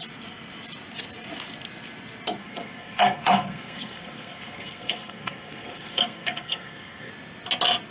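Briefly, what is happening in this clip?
Sharp metallic clicks and taps of a steel punch working against a castle nut on a grand piano's cast-iron plate, the nut being eased loose. About seven separate clicks.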